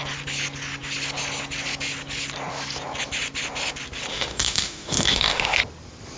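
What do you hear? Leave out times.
Aerosol lacquer spray can spraying a finish coat onto a wooden marquetry panel.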